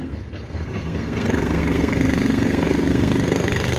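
A motorcycle engine running close by, starting about a second in and holding loud and steady with a rapid pulsing beat.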